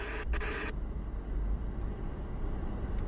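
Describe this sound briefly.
A car driving, heard from inside the cabin: a steady low rumble of engine and road.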